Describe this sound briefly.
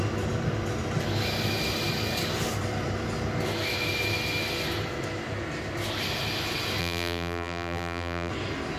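Steady machine running noise with a low hum.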